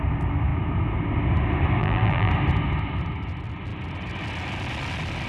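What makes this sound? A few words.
jet airliner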